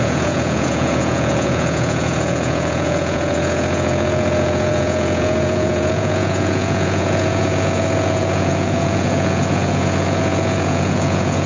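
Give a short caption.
New Holland 54C tractor's diesel engine running steadily as the tractor drives through snow.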